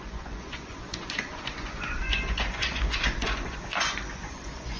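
Exotic shorthair cats crunching dry kibble from their bowls: a faint, irregular run of crisp crunches and clicks, with a brief faint meow about two seconds in.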